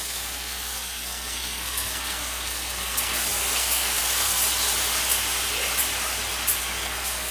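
Jaggery syrup with ghee sizzling in a pan as soaked chana dal is stirred through it with a wooden spatula, with light scrapes and taps of the spatula from about one and a half seconds in.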